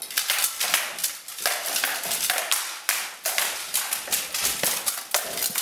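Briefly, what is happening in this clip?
Rattan weapons striking armour and each other in armoured combat: an irregular, rapid series of sharp clacks and knocks.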